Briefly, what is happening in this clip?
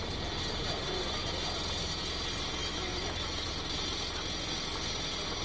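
Scania L113CRL bus's diesel engine running, heard from inside the passenger saloon as a steady low drone with a hiss layered over it.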